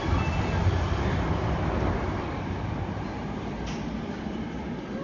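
Low, steady rumble of a subway train at an underground platform, easing a little after a couple of seconds. A single sharp click sounds about three and a half seconds in.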